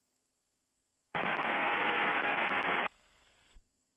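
A burst of static through the aircraft's headset audio: loud, even hiss that breaks in about a second in, cuts off abruptly under two seconds later, then trails as fainter hiss ending in a click, like a radio or intercom channel opening and closing.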